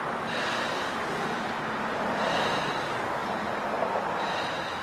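A person breathing hard after heavy exertion, three breaths about two seconds apart, over a steady background hiss.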